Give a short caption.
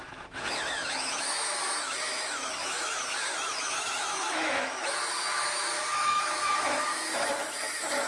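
Handheld rotary tool with a carbide burr grinding into wood, milling out a knot down to sound wood.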